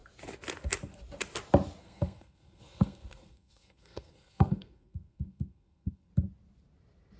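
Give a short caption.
A puzzle cube faced with Lego-type plastic bricks being turned by hand, its layers clicking and clacking in quick runs.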